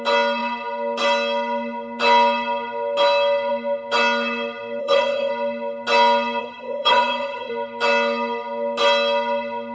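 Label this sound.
church bell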